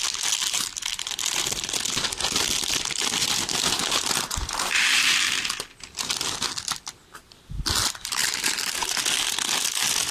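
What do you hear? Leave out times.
Plastic parts bags crinkling and tearing as they are opened and handled, with small plastic building pieces tipped out into a clear plastic tray.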